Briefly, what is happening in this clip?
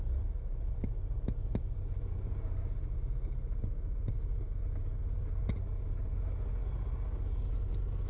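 Truck engine idling with a steady low rumble.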